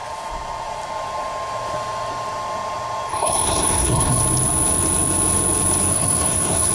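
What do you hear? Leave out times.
Mini lathe running under power with a steady motor whine while a 1/8 BSP tap cuts a thread in a brass part.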